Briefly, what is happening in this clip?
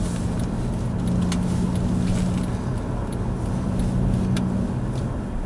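Vehicle engine running with a steady low hum, its pitch stepping up and down a few times, and a few faint clicks over it.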